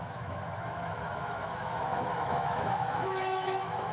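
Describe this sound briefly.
Bathara Kresna diesel railbus sounding its horn.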